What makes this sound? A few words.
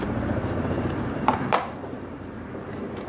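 fabric handling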